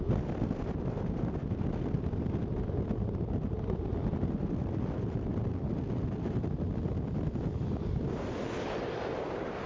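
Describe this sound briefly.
Wind buffeting the microphone at speed on a downhill skateboard run, a steady low rumble.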